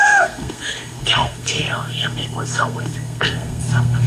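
A woman's short vocal sound in the first half second, then near silence with faint whispering.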